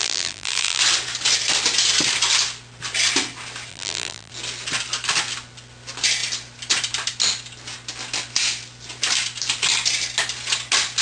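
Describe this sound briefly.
Wesco boots stomping on and crushing the plastic and metal parts of an old 1980s word processor: irregular cracking, snapping and clattering of pieces, with longer grinding crunches every so often.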